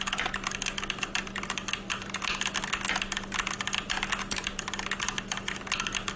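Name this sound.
mechanical keyboard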